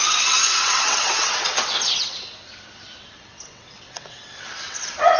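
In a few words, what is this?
RC car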